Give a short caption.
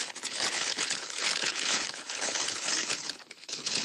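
Newspaper and paper wrapping crinkling and crumpling as hands unwrap a small packed item, a continuous dense rustle with only brief lulls.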